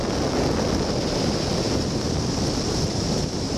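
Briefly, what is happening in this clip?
Airflow rushing and buffeting over the microphone of a camera on an open flexwing microlight trike in flight, with the Rotax 912 engine running beneath it. The rush dips briefly a couple of times.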